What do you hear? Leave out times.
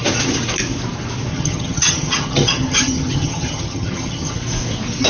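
Dishes and cutlery clinking now and then in sharp, scattered clicks.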